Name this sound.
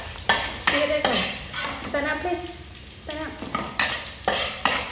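wok frying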